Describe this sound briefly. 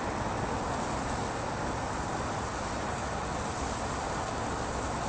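Ikaros red hand flare burning on the ground with a steady, even hiss.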